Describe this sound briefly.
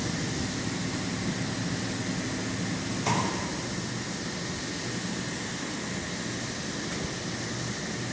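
Injection-moulding machine running with a steady mechanical hum and hiss.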